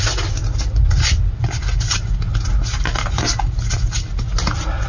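Pokémon trading cards being flipped through by hand: faint scattered slides and clicks of card against card, over a low steady room hum.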